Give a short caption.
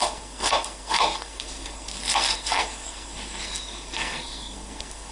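Kitchen knife slicing strawberries on a wooden chopping board: irregular sharp taps of the blade striking the board, with soft crunches as it cuts through the fruit.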